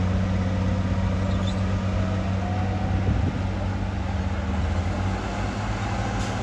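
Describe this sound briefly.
Heavy earthmoving machine's diesel engine running steadily, a low drone that swells slightly now and then.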